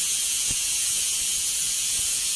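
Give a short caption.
Pressure cooker whistling: a loud, steady hiss of steam escaping past the weighted whistle on the lid. This is one of the whistles counted to tell how long the food has cooked under pressure.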